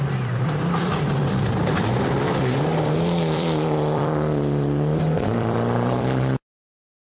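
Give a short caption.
Rally car engines revving high and dropping back again and again as the cars brake and accelerate through a gravel corner, one car after another.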